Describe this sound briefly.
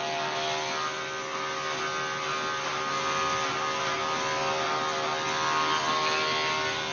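Electric dog clipper running steadily as it shaves through a pelt-matted coat.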